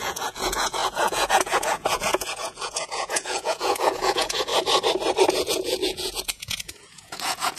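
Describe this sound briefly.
Saw cutting through wood in rapid back-and-forth strokes, in two long spells with a pause between them.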